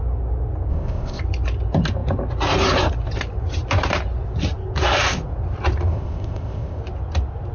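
Rotary cutter trimming thin strips off the edges of stiffened textured vinyl along an acrylic ruler: two short rasping cuts, each about half a second, near 2.5 and 4.5 seconds in. Between them, clicks and knocks of the ruler and vinyl pieces being shifted on the cutting mat.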